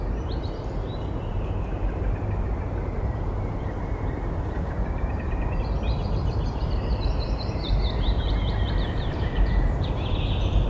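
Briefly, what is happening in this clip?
Outdoor ambience: birds chirping in scattered clusters over a steady rushing noise like wind, which slowly grows louder.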